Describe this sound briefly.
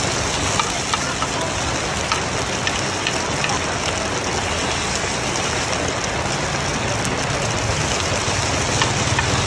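Coconut cake batter sizzling in a cast-iron mold pan, with a metal spoon clicking and scraping against the pan now and then.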